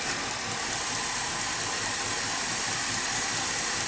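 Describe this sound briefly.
Chevy 305 TBI V8 running steadily on wood gas from an onboard gasifier, with a steady hiss.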